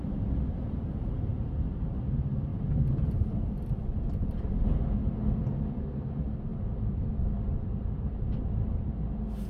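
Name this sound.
truck engine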